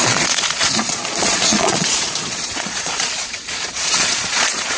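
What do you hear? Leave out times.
Footsteps and rustling through dry leaf litter and brush, with irregular crunching and crackling.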